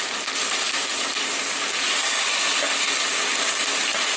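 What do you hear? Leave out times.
Sliced red onions dropped into hot oil in a pressure cooker pot.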